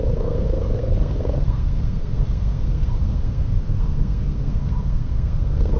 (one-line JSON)
{"title": "Malton, UK - frogs and toads ...", "date": "2022-03-12 21:52:00", "description": "common frogs and common toads ... xlr sass to zoom h5 ... time edited unattended extended recording ...", "latitude": "54.12", "longitude": "-0.54", "altitude": "77", "timezone": "Europe/London"}